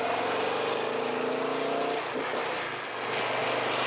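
Motorcycle engine accelerating, its pitch rising for about two seconds and then falling away, with wind and road noise.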